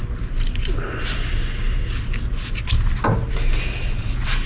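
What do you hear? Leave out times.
Hands fitting seal rings onto a steel hydraulic cylinder piston: scattered light clicks of metal and rubber parts, and paper rustling, over a steady low hum.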